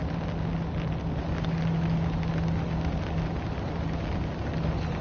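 Wind rumbling on the microphone and rain falling, with a steady low hum underneath.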